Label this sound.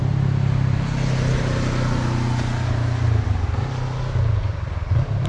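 car traffic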